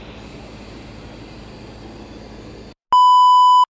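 Steady shop background noise, then about three seconds in a loud, steady test-tone beep lasting under a second, of the kind laid under TV colour bars. It is an editing insert that cuts off abruptly.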